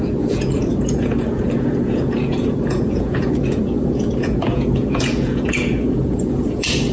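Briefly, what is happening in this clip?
Close-up eating sounds: boiled shrimp being peeled by hand, shells cracking with wet clicks and crackles, and chewing.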